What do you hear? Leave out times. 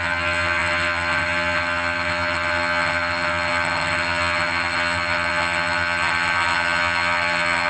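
Motor and propeller of a Trojan T-28 radio-controlled model airplane running steadily in flight, heard from a camera on board, with a thin high whine over the drone of the prop and a rush of air.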